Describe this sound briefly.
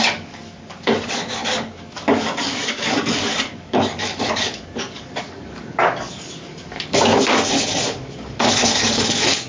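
Hand-planing and sanding the edges of a timber window sash, taking off the sharp arrises with a small plane and a sanding cork.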